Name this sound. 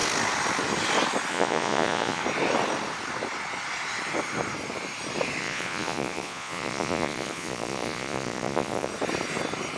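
propeller aircraft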